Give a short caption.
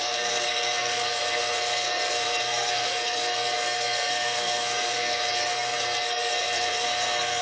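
Sieg X2 mini mill running steadily with a constant whine.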